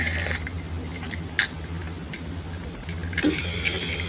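A person sipping and swallowing a drink from a glass close to the microphone, with soft mouth sounds and a small swallowing click, over a faint steady low hum.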